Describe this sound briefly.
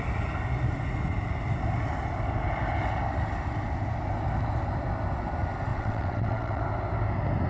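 Boeing 777 freighter's GE90 jet engines at takeoff thrust: a steady jet noise with a whining tone in it as the aircraft rolls down the runway and rotates.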